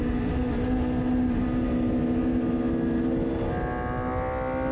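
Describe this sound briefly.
2022 BMW S1000RR's 999 cc inline-four engine at track speed, its pitch climbing with throttle and dropping at each gear change, over steady wind rush on the microphone.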